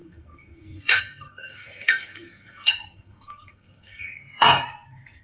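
A metal spoon clinking against glass dishes while chopped ingredients are scraped off a glass plate into a glass bowl: about five separate short clinks, the loudest about four and a half seconds in.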